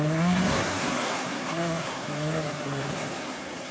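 Engine of a lifted, mud-tyred Mitsubishi Pajero revving hard under load as it climbs out of a mud pit. The pitch rises over the first second, peaks about half a second in, then holds with small dips.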